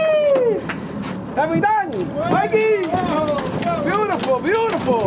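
Men shouting and whooping in excitement, high calls that rise and fall with no clear words, over scattered knocks on the boat deck. It is cheering as a yellowfin tuna is gaffed and brought aboard.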